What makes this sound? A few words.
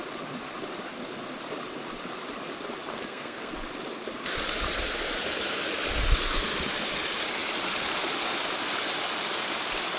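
creek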